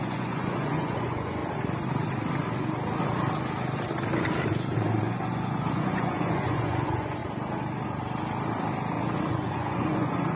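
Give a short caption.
Small motorcycles running steadily at low speed on a rough dirt track, heard from on one of the bikes.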